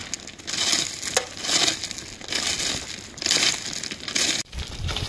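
A long-handled digging tool striking and scraping into stony, gravelly soil, with loose stones crunching. The crunches come in short scrapes about once a second.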